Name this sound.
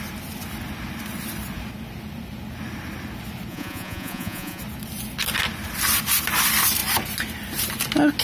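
paper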